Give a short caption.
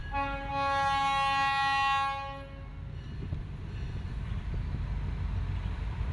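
Diesel freight locomotive's multi-chime air horn sounding a series of blasts as it approaches a road crossing.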